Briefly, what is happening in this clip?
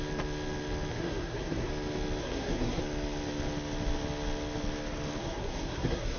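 Polini-tuned small motorbike engine running on the road, with wind on the microphone.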